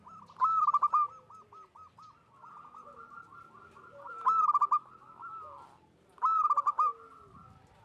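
Zebra dove (perkutut) cooing in its flute-like voice: four loud bursts of rapid staccato coos, about two seconds apart, with softer rolling coos between them.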